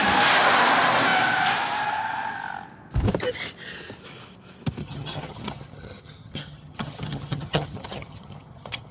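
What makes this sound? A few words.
car crash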